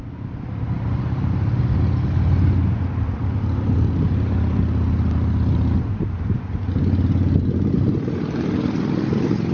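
Wind buffeting the microphone: a loud, unsteady low rumble.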